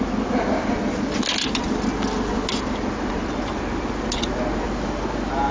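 A few scattered sharp clicks and taps, the loudest about a second in, as a steel tape measure is handled against a brass anniversary clock, over a faint steady hum.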